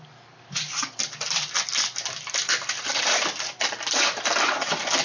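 Foil trading-card pack wrapper being torn open and crinkled by hand: a dense, irregular run of sharp crackles starting about a second in.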